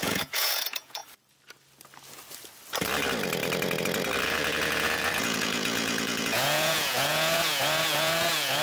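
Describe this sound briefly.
Husqvarna 455 Rancher two-stroke chainsaw being pull-started: a few sharp pulls on the cord.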